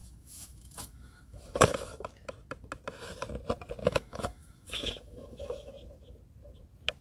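Handling noise from hands on a plastic display turntable: a string of light clicks and scrapes, with one sharp click about one and a half seconds in.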